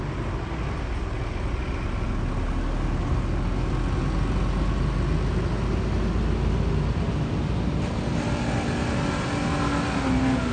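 Bus engine running over a steady rumble. Its pitch climbs slowly as it revs up, then drops away near the end.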